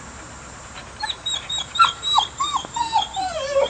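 Dog whining in a run of short, high-pitched whimpers starting about a second in, ending in a longer falling whine.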